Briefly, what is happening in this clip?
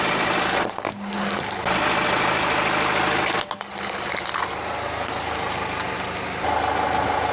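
Car engine idling as a tyre rolls slowly over plastic toys and objects, crushing them with repeated sharp cracks and snaps.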